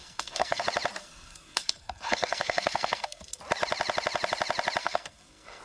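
Airsoft rifle firing three full-auto bursts, each longer than the last, at about ten shots a second.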